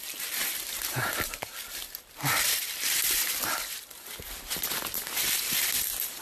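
Footsteps crunching and scuffing irregularly over wet leaf litter and loose stones on a steep slope, with brushing against branches and undergrowth.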